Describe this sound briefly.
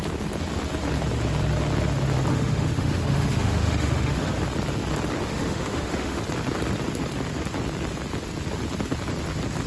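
Heavy tropical rain pouring steadily onto a paved lane and trees.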